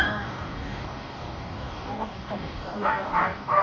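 Short, loud voiced calls: a pair right at the start, then three in quick succession near the end, with a few faint chirps between.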